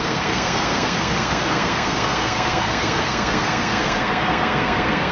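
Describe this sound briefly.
Steady hiss of a DeVilbiss spray gun laying down clear coat, over the steady rush of the inflatable paint booth's fans.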